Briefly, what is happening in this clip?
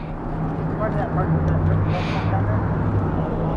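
Suzuki GSX-R750 inline-four sport bike idling.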